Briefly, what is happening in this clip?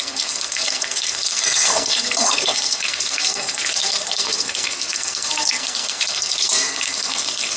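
Battered chicken leg pieces frying in very hot oil: a steady crackling sizzle full of small pops.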